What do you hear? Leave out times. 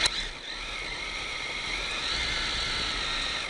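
HPI E-Firestorm Flux RC stadium truck's brushless electric motor and gear drive whining, the pitch rising and falling with the throttle, over the rumble of the tyres on the ground.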